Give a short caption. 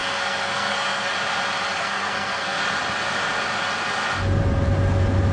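John Deere X9 1100 combine harvester running as it harvests wheat: a steady mechanical rush with several high, even whines.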